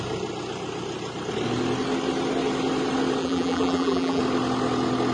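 Deutz-Fahr tractor engine running while its front loader raises the bucket under hydraulic power. About one and a half seconds in, a steady higher tone joins the engine hum and the sound grows slightly louder.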